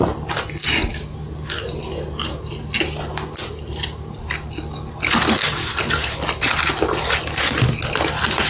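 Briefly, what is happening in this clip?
Close-up chewing and crunching of a mouthful of stuffed-crust pizza crust with beef lasagna, many small irregular crunches and mouth sounds.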